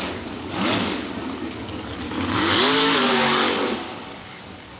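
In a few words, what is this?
car engine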